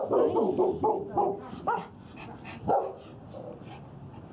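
Dogs barking: a quick run of about eight barks, then one more bark about a second later.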